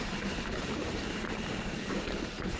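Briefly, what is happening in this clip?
Mountain bike rolling down a rocky downhill trail: tyres crunching over stones, with chain and frame rattling and a run of sharp knocks as the wheels hit rocks.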